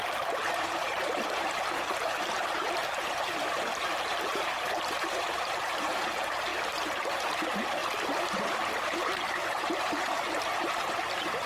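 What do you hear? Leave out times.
Shallow creek water running over rocks: a steady rush of flowing water with small splashes.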